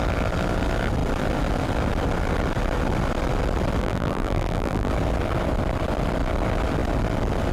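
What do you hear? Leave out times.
Wind rushing over the microphone at speed, mixed with the parallel-twin engine of a Royal Enfield Continental GT 650 pulling hard in gear, its pitch climbing slowly.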